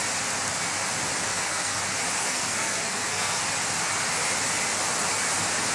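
Steady, even hiss of background noise with no distinct sound in it.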